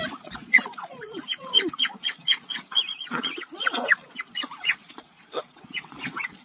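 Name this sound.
wild dog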